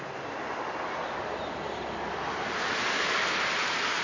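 Road traffic going by: a steady tyre hiss that swells about three seconds in as a vehicle passes close.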